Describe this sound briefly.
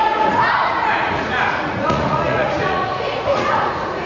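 Players and spectators calling out in a large indoor soccer arena, with several sharp thuds of the soccer ball being struck scattered through the shouting.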